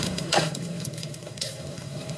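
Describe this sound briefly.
Egg-coated bread sizzling in oil in a nonstick frying pan, with a fork scraping and clicking against the pan as it is turned.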